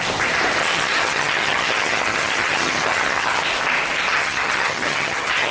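Audience applauding: dense, steady clapping that breaks out at once and tails off near the end.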